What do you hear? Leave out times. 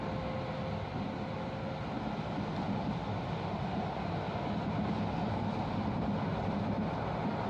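MAX light rail train heard from inside the passenger car while running: a steady rumble of wheels on rail under an electric motor whine.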